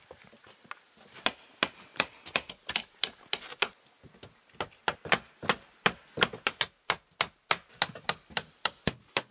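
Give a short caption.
Hammer driving nails into wooden planks.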